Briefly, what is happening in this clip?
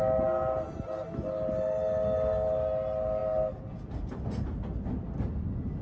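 Walt Disney World Railroad steam locomotive's whistle blowing in three blasts.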